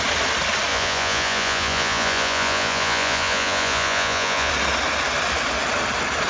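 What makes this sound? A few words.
water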